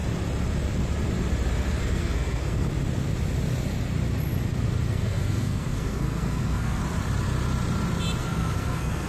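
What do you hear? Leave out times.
Steady low rumble of a motorcycle being ridden through slow city traffic: its engine and road noise, with other cars and scooters running close by.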